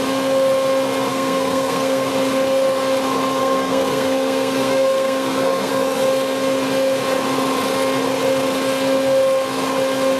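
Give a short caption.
Handheld stick blender running steadily, a constant motor hum, its head submerged in thick cream soap batter to blend it toward trace.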